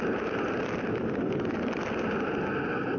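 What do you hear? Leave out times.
Steady rushing noise of a mountain bike descending a dirt forest trail: wind over the microphone and tyres rolling on the packed earth, with frequent sharp clicks and rattles from the bumps.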